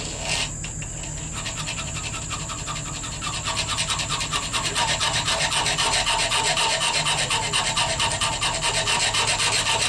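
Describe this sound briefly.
Round rat-tail file drawn rapidly back and forth across a soft copper fitting clamped in a vise, cutting a groove. A few separate knocks come first.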